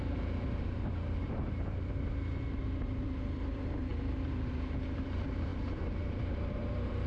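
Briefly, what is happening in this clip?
Motorcycle engine running steadily while riding a dirt trail, its note rising and falling a little with the throttle over a constant rush of noise.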